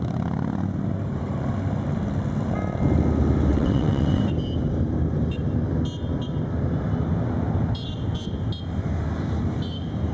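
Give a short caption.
A long procession of motorcycles riding past, engines running continuously, with riders sounding their horns in short toots several times through the passage.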